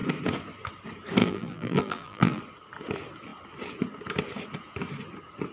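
A quick, irregular run of sharp clicks and knocks, the loudest cluster about a second and a half to two and a half seconds in, over a faint steady high-pitched tone.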